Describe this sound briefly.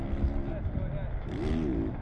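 Dirt bike engine revving hard on a steep hill climb, its pitch rising and falling again and again with the throttle.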